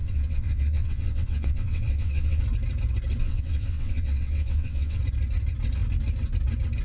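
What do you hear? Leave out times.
Motorboat engine running steadily and smoothly at speed, a loud, even low rumble, with water churning in the wake behind the stern.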